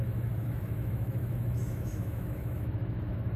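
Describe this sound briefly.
Steady low rumble of a towboat's diesel engines working under load while pushing a tow of barges, with a constant deep hum.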